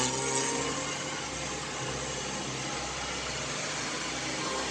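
Heavy diesel trucks' engines droning as they work up a steep mountain road, with a truck passing close at the start. The sound eases a little after about a second and then holds steady.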